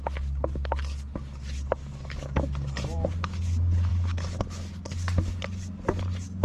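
Dumpling dough being mixed by hand in a bowl: irregular clicks and taps, over a steady low hum.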